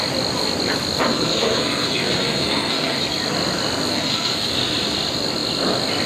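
A steady, high-pitched drone of insects, with a brief run of quick high chirps about one and a half to two and a half seconds in.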